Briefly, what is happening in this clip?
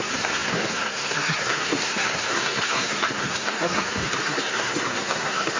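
Heavy hailstorm: hailstones pelting the ground and leaves in a dense, continuous patter of countless small impacts.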